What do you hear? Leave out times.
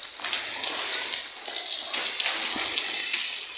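Rain pattering on a flat rooftop strewn with hailstones.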